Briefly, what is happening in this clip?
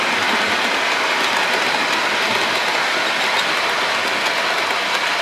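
Model railway train running past on the layout's track: a steady rolling noise of wheels on rails and motor.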